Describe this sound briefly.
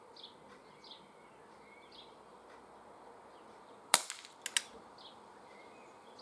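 Three shots from an ASG Schofield 6-inch CO2 air pellet revolver.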